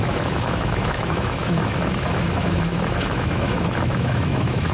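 A pot of water with pork pieces boiling hard, a steady bubbling.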